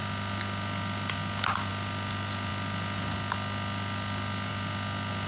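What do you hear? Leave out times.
A few small, sharp clicks of hard plastic as the two halves of a plastic lamp power-adapter housing are pressed and snapped together.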